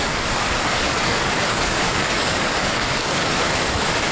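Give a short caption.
Steady rushing and splashing of a two-tiered fountain's many water jets falling into its basin.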